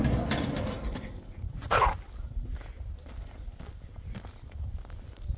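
Rustling and rumble on the phone's microphone, with one short, sharp animal call about one and a half seconds in.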